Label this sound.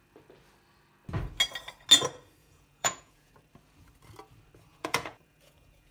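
kitchen sounds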